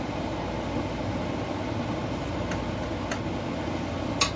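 Steady low background hum with a few light clicks from a small spoon against the plate as lumpia filling is spread onto a wrapper: two faint clicks past the middle and a sharper one near the end.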